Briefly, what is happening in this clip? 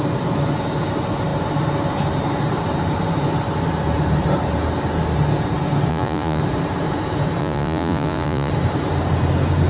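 Steady mechanical hum and rumble with a few constant tones held under it, level and unchanging throughout.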